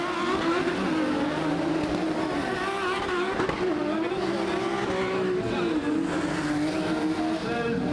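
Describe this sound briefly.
Several autocross touring cars racing on a dirt track, their engines revving up and dropping back repeatedly as they power through a curve.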